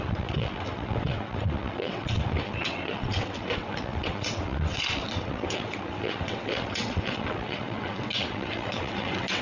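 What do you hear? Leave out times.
Close-miked chewing and mouth sounds of someone eating rice and fish curry by hand: wet smacks and lip clicks.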